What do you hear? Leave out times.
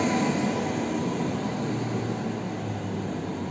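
EN79 electric multiple unit running in along the platform.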